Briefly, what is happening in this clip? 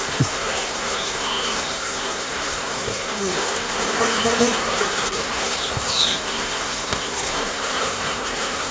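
Flies buzzing around a carcass, with scattered short chirps.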